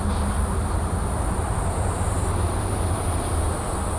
中山高速公路, Hukou Township - Insects and traffic sound
Insects and traffic sound, Next to the highway